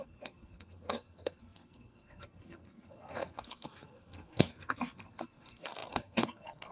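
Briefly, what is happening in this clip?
Packaging being handled and opened by hand: irregular crinkling, tearing and snipping, with scattered sharp clicks.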